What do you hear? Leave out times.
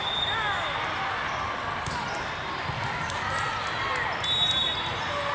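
Hall chatter of many voices and players' calls, echoing in a large hall, with the repeated thuds of a volleyball being served, passed and hit during a rally.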